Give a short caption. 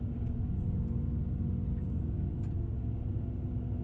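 Tractor diesel engine running steadily at constant revs, pulling a tillage implement.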